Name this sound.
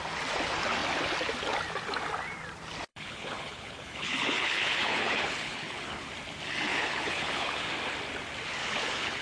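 waves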